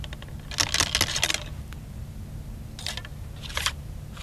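Light clicks, scrapes and rustles of a Lorenz rifle-musket being loaded at the muzzle, the ramrod working in the barrel, with one sharp click near the end.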